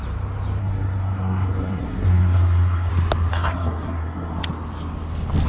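An engine running at a steady low hum, which swells about two seconds in. A few sharp clicks come near the middle and end as the baitcasting reel is handled.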